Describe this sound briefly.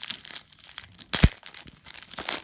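A cellophane trading-card pack wrapper being torn open and crinkled.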